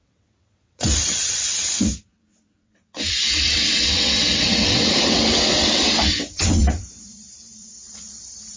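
Pneumatic heat press releasing compressed air as its timer runs out and it opens: a loud hiss for about a second, a pause, then a longer hiss for about three seconds ending in a short, louder blast. A faint low hum with small ticks follows.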